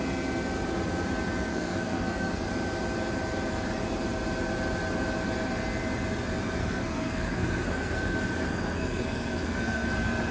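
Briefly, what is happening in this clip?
Steady industrial machinery hum.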